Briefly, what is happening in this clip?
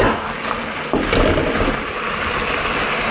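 Carrot halwa sizzling in a wok as a spatula stirs and scrapes it, with a few sharp scrapes and knocks against the pan.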